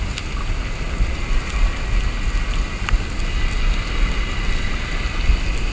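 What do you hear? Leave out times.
Underwater ambient noise heard through a submerged camera: a steady low rumble and hiss, with a few faint sharp clicks.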